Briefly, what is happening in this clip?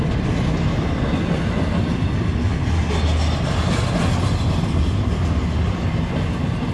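Double-stack intermodal freight train's well cars rolling past close by: a steady rumble of steel wheels on rail with repeated clickety-clack as the wheel trucks pass over rail joints.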